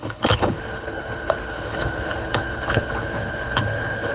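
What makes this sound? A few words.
sunroof motor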